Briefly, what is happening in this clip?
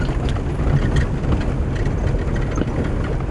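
Off-road 4x4's engine running steadily, with a few scattered knocks.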